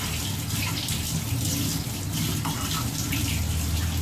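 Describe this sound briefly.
A spatula scraping and scooping cooked, wet taro-leaf greens (kochu shak) out of a frying pan, and the mash plopping into a terracotta bowl, a wet squelching, crackling scrape.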